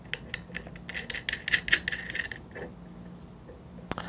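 Small metal nut being spun by hand onto a threaded stud through a battery lug, a quick run of light metallic clicks and scrapes that stops about three seconds in.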